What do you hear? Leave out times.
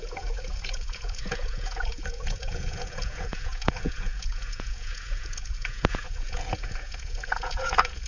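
Underwater sound of a reef as picked up by a diving camera.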